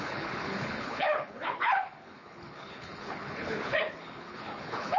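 A beagle barking four times: two barks close together about a second in, one more past the middle and a last one near the end, each short and falling in pitch.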